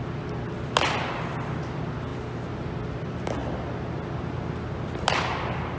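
Baseball bat striking a ball twice, a few seconds apart: sharp cracks that ring on and echo in a large indoor gym. A fainter knock falls between the two hits.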